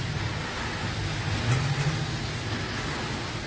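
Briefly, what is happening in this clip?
Multi-row packing machine running.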